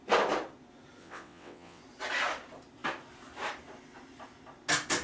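Knocks and clatter of framing tools being handled on a sawhorse and lifted overhead. One loud knock comes about half a second in, a few lighter ones follow, and a quick run of sharp knocks comes near the end.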